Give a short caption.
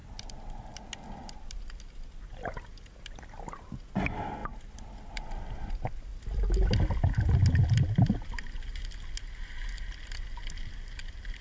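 Underwater sound picked up by a camera in the sea: a constant crackle of small clicks over a wash of moving water, broken by several heavier thuds and surges.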